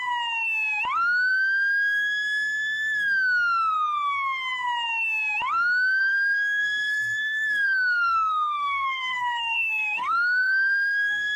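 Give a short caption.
Wail siren of a SAMU ambulance motorcycle, cycling steadily.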